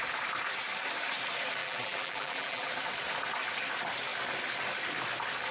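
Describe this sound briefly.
Whole floured fish frying in hot oil in a pan: steady sizzling.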